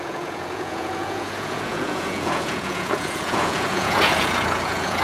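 A car approaching, its engine and road noise growing steadily louder.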